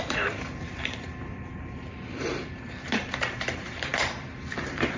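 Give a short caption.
Clean disposable exam gloves being pulled on over both hands: faint rubbery rustling and rubbing, with several short sharp clicks.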